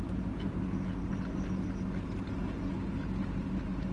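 Steady low engine hum with a few faint crunches of onion rings being chewed.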